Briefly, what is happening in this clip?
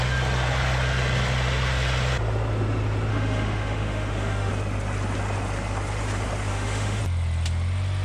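Polaris Ranger 6x6 side-by-side: a few clicks and knocks.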